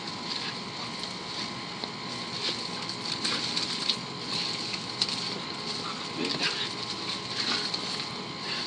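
A four-month-old Weimaraner puppy playing among a palm's low fronds and the grass beneath it: scattered crackles and rustles, with faint dog noises.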